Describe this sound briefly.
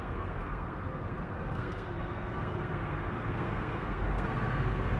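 Steady engine and road noise from inside a moving vehicle in traffic.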